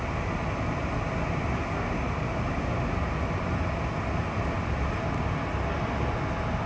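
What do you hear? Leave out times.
Interior running noise of an electric suburban commuter train pulling out of a station: a steady rumble of wheels and motors, with a faint steady whine through it.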